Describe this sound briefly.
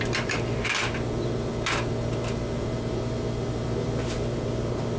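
Metal carburetor parts clinking against the inside of a metal can of carburetor-cleaner dip as they are set into it: about a dozen scattered sharp clinks over a steady low hum.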